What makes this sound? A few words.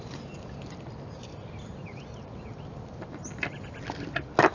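birds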